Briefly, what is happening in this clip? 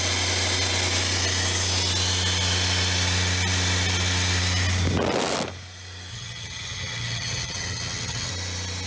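Atlas Copco XAS37 portable air compressor's diesel engine running steadily with a low hum.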